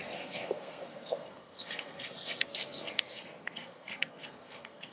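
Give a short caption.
Daiwa Fuego baitcasting reel cast.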